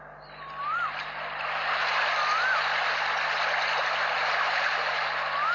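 Outdoor ambience: a steady rushing noise that swells up about half a second in, with a short whistled call that rises then drops, heard three times.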